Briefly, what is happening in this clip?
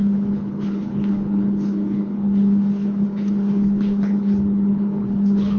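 A steady low hum on one unchanging pitch, with faint light ticks and handling noises here and there.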